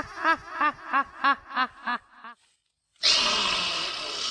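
A ghost character's drawn-out laugh, repeated 'ha' pulses about three a second, dying away about two seconds in. After a short pause comes a loud, raspy roar lasting almost two seconds.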